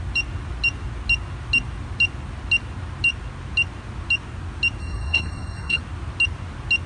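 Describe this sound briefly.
Southwire 41210S circuit breaker finder receiver beeping as it is swept over the breakers.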